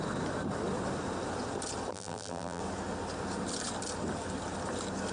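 Steady outdoor engine hum with a wash of open-air noise, and a few brief sharp clicks about one and a half and three and a half seconds in.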